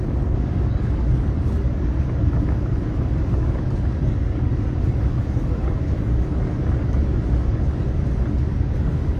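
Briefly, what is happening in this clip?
Steady low rumble of an Air Premia Boeing 787-9 in flight: engine and airflow noise as heard in the passenger cabin, unchanging throughout.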